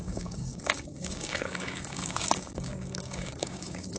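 Hands squeezing and crumbling wet mud and dirt clods in a plastic bucket of muddy water, sped up to double speed: wet sloshing and squelching with many small crackles of crumbling earth.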